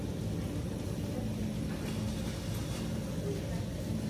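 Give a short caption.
Steady background noise of a commercial kitchen, an even hiss with a low hum, with faint voices in the background.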